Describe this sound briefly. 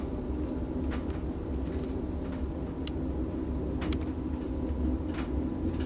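Amtrak Coast Starlight passenger train heard from on board inside a tunnel: a steady low rumble of wheels on rail, with scattered sharp clicks and ticks.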